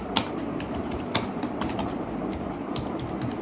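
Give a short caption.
Typing on a slim computer keyboard: irregular key clicks.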